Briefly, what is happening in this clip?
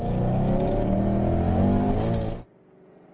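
Supercharged Ford Mustang GT's 5.0 V8 at full throttle, heard from inside the cabin.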